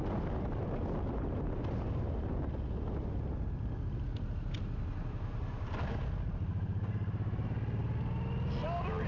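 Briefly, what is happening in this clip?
Motorcycle engine running at road speed under loud wind rush over the microphone.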